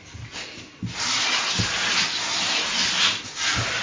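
Hands kneading crumbly shortcrust dough on a floured silicone mat: a rough rustling hiss that starts about a second in, with soft thumps as the dough is pressed down.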